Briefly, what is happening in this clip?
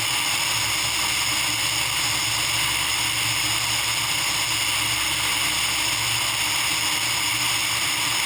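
Steady rush of airflow over a wing-mounted camera, with a Cessna 150M's Continental O-200 four-cylinder engine running underneath, throttled back for landing.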